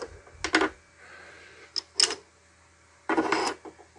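Hard plastic and metal parts being picked up and handled on a wooden workbench: a sharp knock under a second in, two quick clicks around two seconds, and a longer rattle near the end, the loudest of them.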